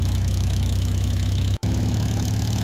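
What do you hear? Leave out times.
P-51 Mustang's V-12 piston engine idling loudly with a steady low rumble.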